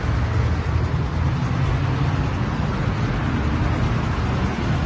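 Loud, steady rumbling street noise with no voices, starting abruptly a moment in.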